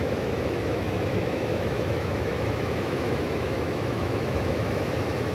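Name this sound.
rushing water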